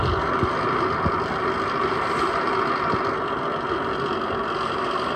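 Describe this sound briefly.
Homemade cable winch for hauling custard apples down a mountainside, with a bicycle-wheel rim as its drum, running steadily with a continuous mechanical whir and rattle.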